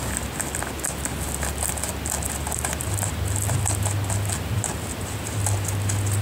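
Guinea pig chewing a spinach leaf: faint, quick, irregular little clicks of its teeth working through the leaf.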